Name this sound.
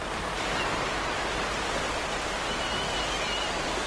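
ocean waves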